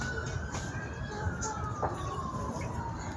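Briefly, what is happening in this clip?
A faint siren wailing.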